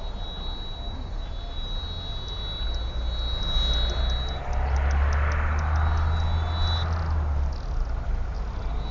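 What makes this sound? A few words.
ambience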